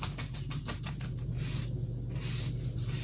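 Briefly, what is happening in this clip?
A stiff bristle brush working oil paint.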